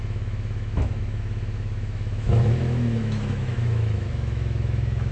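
Pickup truck engine idling steadily behind the unhitched trailer. There is a sharp click about a second in and a louder metallic clunk about two and a half seconds in, after which the engine sound rises a little as the truck pulls forward.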